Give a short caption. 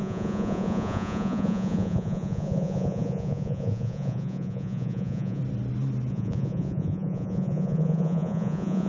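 Race car engine heard from inside the car as it laps a short oval.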